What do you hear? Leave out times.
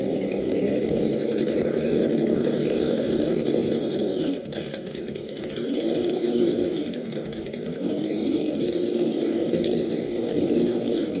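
Traxxas TRX-4 Defender RC crawler's electric motor and geared drivetrain whining as it crawls over a boulder.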